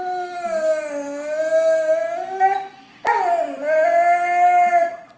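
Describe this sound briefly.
Black Labrador retriever 'talking' for food: long, drawn-out howling vocalisations that slide up and down in pitch while it begs.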